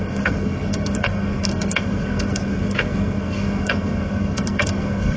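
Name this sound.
touchscreen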